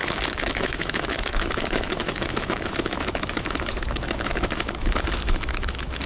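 A plastic packet crinkling and crackling in the hands, with many quick crackles, as it is shaken out over a bait-mixing jar.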